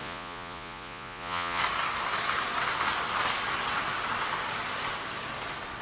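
Model train running on the layout's track: a rushing rumble of wheels and motor that swells from about one and a half seconds in and eases off after about five, with a few sharp clicks.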